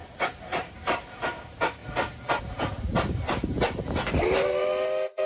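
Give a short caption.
Mary Ann steam locomotive approaching: steam hissing.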